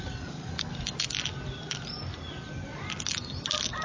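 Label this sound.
rooster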